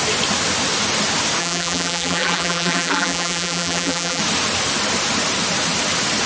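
Steady splashing of water pouring from a spout. About two seconds in there is a short whoosh, then a sharp click.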